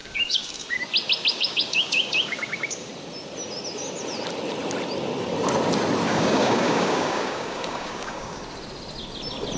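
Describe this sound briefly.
Small birds singing in the shoreline woods: repeated chirps and short fast trills.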